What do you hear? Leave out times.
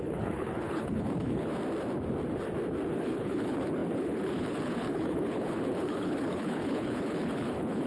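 Loud, steady rush of freefall wind buffeting a camera's microphone during a tandem skydive.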